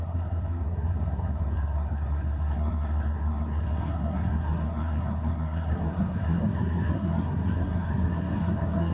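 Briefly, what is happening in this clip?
CN freight train at a level crossing: a steady low diesel-locomotive hum grows louder.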